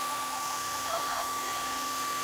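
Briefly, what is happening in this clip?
Hand-held hair dryer running with a steady rush of air and a steady whine.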